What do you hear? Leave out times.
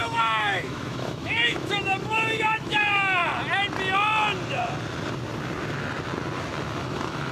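A large pack of Yamaha WR250R dirt bikes, 250 cc single-cylinder four-strokes, running and being revved together, the engine notes rising and falling.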